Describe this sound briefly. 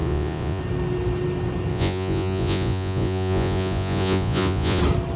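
Hankyu train's passenger doors sliding shut with a loud hiss and a few knocks, over a steady hum from the train.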